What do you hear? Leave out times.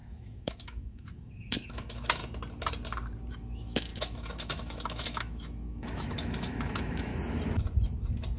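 Lug nuts being loosened with a breaker bar and socket and spun off the wheel studs by hand: scattered, irregular metallic clicks and clinks of nut, socket and stud.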